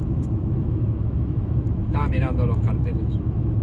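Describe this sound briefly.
Steady low rumble of road and engine noise inside a moving car's cabin.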